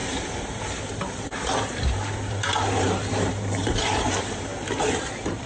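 Steel spoon stirring chicken pieces through thick, wet masala in an aluminium pot: soft squelching scrapes, with sharp clinks of the spoon against the pot, the loudest about two and a half seconds in and another near the end.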